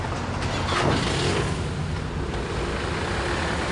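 A vehicle's engine running steadily, with a door slamming shut about a second in.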